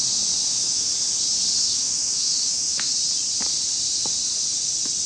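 Steady high-pitched drone of a chorus of cicadas in summer heat, filling the air without a break. Four faint clicks or taps fall in the second half.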